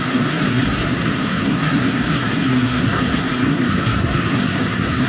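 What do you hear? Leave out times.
Mackerel frying in oil in a lidded wok, a sizzle under a steady mechanical hum.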